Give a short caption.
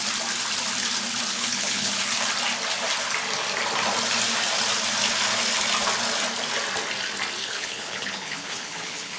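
A few sharp knocks and clicks.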